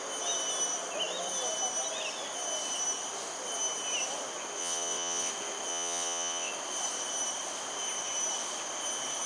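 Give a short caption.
Insects droning in a steady chorus at several high, unchanging pitches, swelling and fading in regular pulses.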